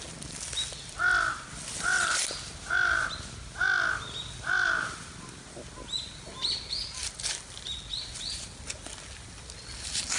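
A crow cawing five times in an even series, about one call a second, then stopping; faint small-bird chirps follow.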